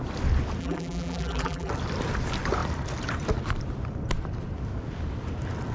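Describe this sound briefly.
Footsteps and scuffs on concrete steps and gravel at the river's edge.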